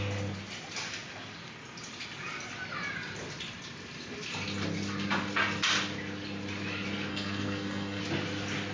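A steady hiss like running water, with a low steady hum that drops out for a few seconds and returns. A sharp click or knock about five and a half seconds in.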